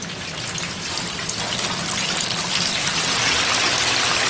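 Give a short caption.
Battered chicken pieces deep-frying in a large commercial fryer, the hot oil bubbling and sizzling steadily over a low hum.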